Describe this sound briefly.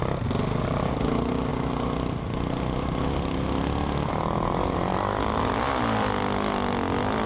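A quad's engine running hard, heard on board the riding machine, its revs repeatedly rising and falling as it accelerates and backs off through the track's bends.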